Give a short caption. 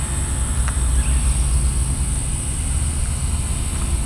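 Outdoor ambience: a steady high-pitched insect drone over a low rumble.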